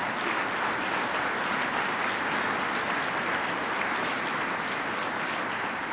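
Audience applauding, a steady dense clapping that eases off a little near the end.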